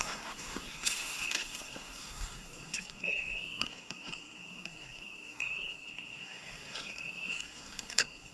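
Spring peepers calling: short, high, rising whistled peeps repeated every second or two. Scattered clicks and a louder knock near the end come from handling the spinning rod and reel.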